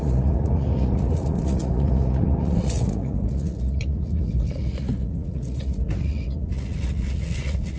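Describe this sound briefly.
Eating a fried chicken sandwich in a car.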